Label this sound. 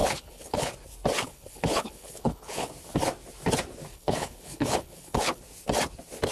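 shovel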